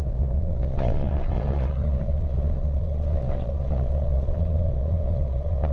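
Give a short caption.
Steady wind rush over the bike-mounted camera's microphone and tyre rumble on tarmac from a bicycle moving at speed.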